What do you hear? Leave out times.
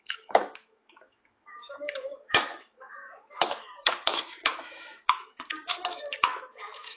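Tableware at a meal: spoons and hands against ceramic bowls, making irregular short clinks and taps.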